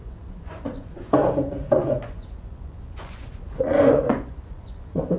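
Ceramic bowls and chopsticks being set down on a wooden dining table: a few separate knocks and clinks, with a louder sound about three and a half seconds in.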